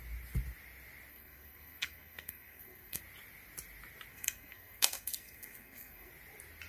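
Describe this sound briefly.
Small plastic parts and a power adapter's cord being handled, giving scattered light clicks and taps at uneven intervals.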